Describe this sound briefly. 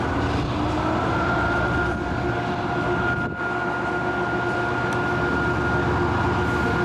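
Amtrak passenger train rolling by on the tracks below: a steady, loud rumble with a thin, steady whine held over it.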